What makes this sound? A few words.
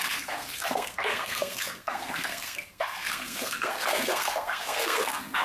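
floodwater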